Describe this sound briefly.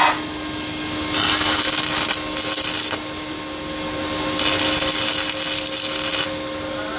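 Stick arc welding.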